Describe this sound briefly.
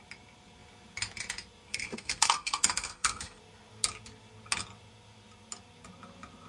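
K'nex ball machine running.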